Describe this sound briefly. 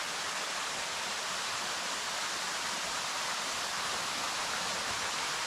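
Thin waterfall splashing down a rock face into a pool.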